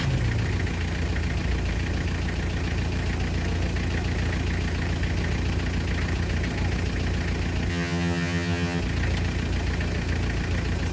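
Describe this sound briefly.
Off-road 4x4's engine idling steadily, a low even hum with no revving.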